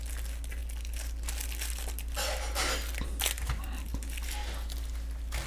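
Clear plastic bag crinkling and rustling as hands handle and unwrap small headset parts, with a few sharp crackles near the middle, over a steady low hum.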